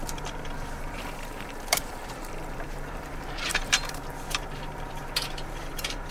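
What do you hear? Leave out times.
Fishing boat's engine running with a steady low drone.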